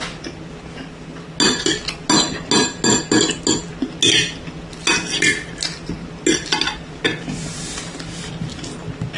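Metal fork clinking and scraping against a ceramic plate: a quick run of sharp clinks from about one and a half seconds in, a brief scrape, then a few softer taps.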